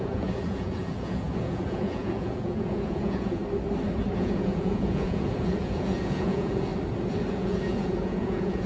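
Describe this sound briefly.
Ome Line electric commuter train running along the track, heard from inside the front cab: a steady running hum with two held tones and a low rumble.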